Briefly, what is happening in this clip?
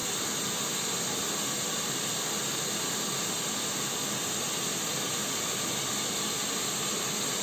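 A vertical band sawmill running and sawing through a mahogany log, with a steady, unbroken saw noise.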